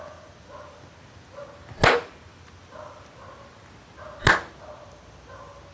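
Two sharp single hand claps about two and a half seconds apart, keeping a slow, even beat of the kind used to mark a Carnatic tala.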